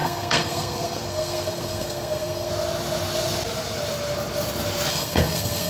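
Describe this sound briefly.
A cooking spoon knocking and scraping against an aluminium pot as cooked rice is stirred and mashed: two knocks early on.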